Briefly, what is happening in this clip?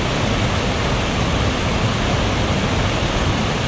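Tännforsen waterfall and the rapids below it: a loud, steady, dense rush of falling water.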